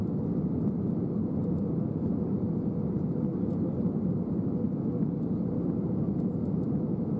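Steady in-flight cabin noise of an Airbus A320neo heard from a window seat: an even, low rush of airflow and engine noise.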